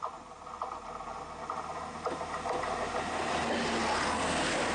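A passenger train approaching and passing close alongside the platform. A few sharp clicks come from the wheels as it nears, then a loud, steady rush sets in from about two and a half seconds in as the cars go by.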